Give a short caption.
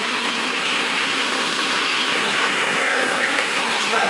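John Deere 5050 D tractor's three-cylinder diesel engine running steadily under load as it pulls a chisel plough through the soil, its note drifting slightly in pitch.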